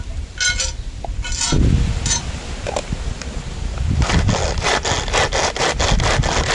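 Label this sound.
scraping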